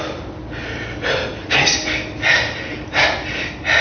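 A man's heavy, rapid breathing while doing push-ups, short sharp breaths coming every half-second to second and growing louder from about a second in: he is out of breath from the exertion of a long set.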